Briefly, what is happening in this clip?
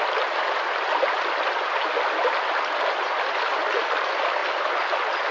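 Small woodland stream rushing and gurgling over stones in a steady, unbroken babble.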